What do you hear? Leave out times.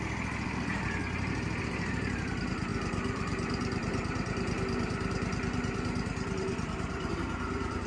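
Wood-Mizer hydraulic band sawmill's engine running steadily.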